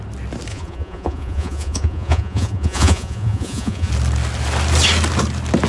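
Plastic wrapping and packaging rustling and crinkling as it is handled and pulled from a box, with scattered clicks and taps. The crinkling grows denser in the second half.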